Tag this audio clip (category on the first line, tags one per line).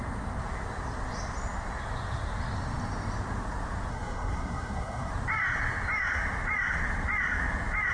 Soundscapes > Nature
soundscape
natural-soundscape